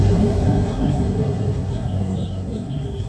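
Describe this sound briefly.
Motor vehicles passing on a nearby road, three in turn, each swelling and fading away.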